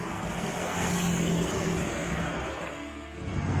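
Road traffic going by at the roadside: trucks and motorcycles passing with a steady engine hum that is strongest about a second in and fades off before speech begins at the end.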